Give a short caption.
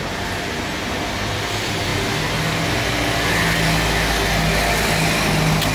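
City road traffic: cars driving by.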